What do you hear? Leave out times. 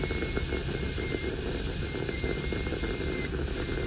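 High-speed air-turbine dental handpiece running with a steady high-pitched whine and hiss as its bur cuts into a plastic typodont tooth.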